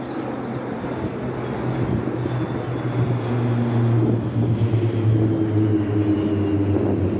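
Formation of military aircraft passing low overhead: a steady engine drone that grows louder to about halfway through, its pitch dropping slightly as the planes go past.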